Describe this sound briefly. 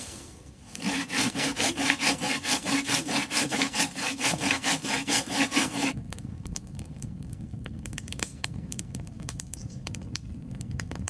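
Hand saw cutting wood in fast, even back-and-forth strokes, in three runs with short pauses between them.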